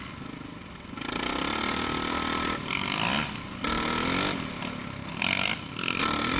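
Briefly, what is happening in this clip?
Single-cylinder dirt bike engine heard from the rider's helmet, revving up and dropping back again and again as the throttle is worked along a rough trail, with rattling from the bike over the bumps.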